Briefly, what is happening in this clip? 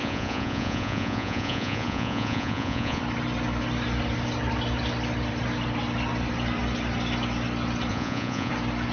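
Aquarium filter running: a steady low pump hum with water flowing and splashing in the tank.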